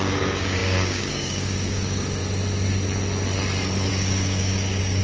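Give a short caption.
Electric 500-size RC helicopter (Quick Japan EP8 v2 EX, 6-cell battery) in flight: a steady rotor hum with a high-pitched motor whine over it.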